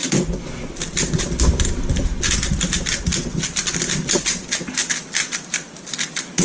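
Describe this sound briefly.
Thunderclap v3 M 3x3 speedcube being turned at speed.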